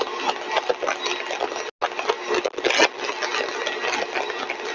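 Motor-driven axial compressor test rig running at full design speed (7200 RPM): a steady mechanical whine with several held tones over a dense, rattling noise. The sound drops out for a split second about two seconds in.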